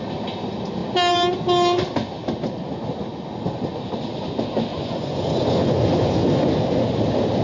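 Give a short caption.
Train heard from on board.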